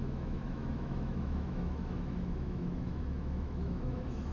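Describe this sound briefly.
Gornergrat Bahn electric rack-railway train moving slowly out of the station: a steady low rumble and hum from its motors and running gear.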